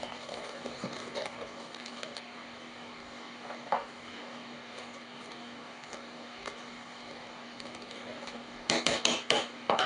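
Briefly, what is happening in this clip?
Scattered knocks and clinks of a leather bag, its metal hardware and tools being handled on a wooden workbench.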